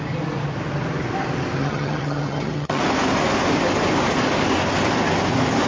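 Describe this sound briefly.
Street traffic noise with a vehicle engine running.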